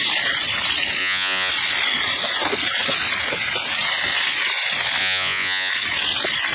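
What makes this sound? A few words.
frying chicken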